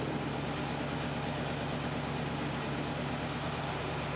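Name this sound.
tractor engine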